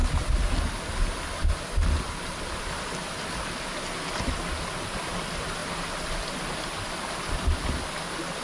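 A stream running steadily, with a few low thumps on the microphone in the first two seconds and again near the end.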